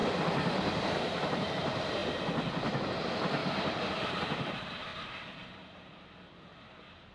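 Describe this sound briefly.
Metro Trains Melbourne Comeng electric suburban train passing close by on the track.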